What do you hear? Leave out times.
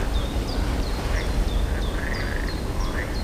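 Birdsong at a pond.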